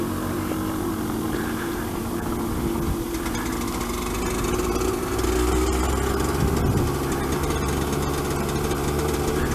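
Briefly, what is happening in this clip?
Yamaha DT125 YPVS two-stroke single-cylinder trail bike engine running steadily at low revs.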